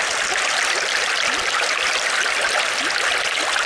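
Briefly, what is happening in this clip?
Aquarium bubbling: a steady stream of small air bubbles rising and popping, many tiny pops over an even watery hiss.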